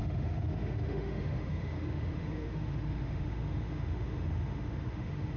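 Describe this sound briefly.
Ride inside a transit vehicle moving along a city street: a steady low rumble of engine and road.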